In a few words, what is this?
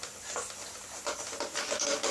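plastic parts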